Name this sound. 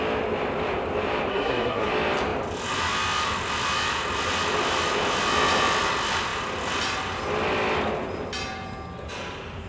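sound installation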